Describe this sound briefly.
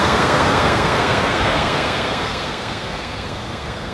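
Ocean surf washing onto a sandy beach.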